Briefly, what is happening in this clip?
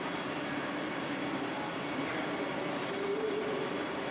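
Steady rushing noise of a glassblowing hot shop's gas-fired glory holes, bench torches and ventilation fans running.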